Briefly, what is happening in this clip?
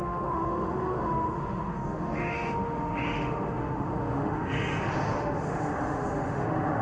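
Airbus A380 jet engines rumbling overhead, with a whine that slides slowly down in pitch as the airliner passes. Crows caw a few times over it.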